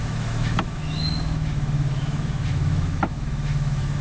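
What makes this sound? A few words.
traffic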